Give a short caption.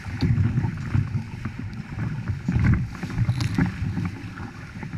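Wind buffeting the microphone of a deck-mounted action camera and water rushing and hissing along the hull of a Nacra 6.0 catamaran sailing at speed, with a few sharp splashes of spray hitting the camera.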